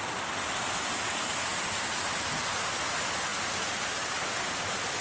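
Shallow mountain stream rushing fast over rocks and gravel after heavy rain, a steady loud wash of water.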